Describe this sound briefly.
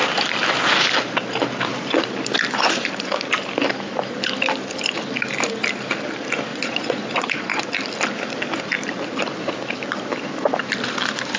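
Close-miked eating of a spicy Thai lime salad with raw shrimp: sharp crunchy bites and wet chewing, many times over.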